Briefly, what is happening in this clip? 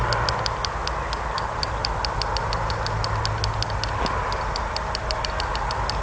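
Fishing reel ticking in a rapid, even run of clicks while a hooked carp is being played.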